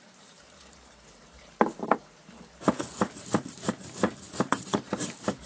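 Stone pestle pounding spice seeds in a stone mortar: two knocks about one and a half seconds in, then steady pounding at about three strokes a second.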